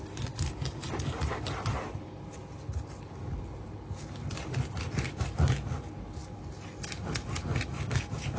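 Kitchen knife cutting through the stiff, salt-crusted skin and fins of dried salt cod on a wooden cutting board: scratchy rasping scrapes and clicks in several spells.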